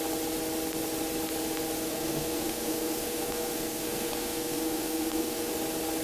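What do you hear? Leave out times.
Helicopter in low, slow flight, heard from inside the cockpit: a steady loud hiss with a constant whine of several tones, unchanging throughout.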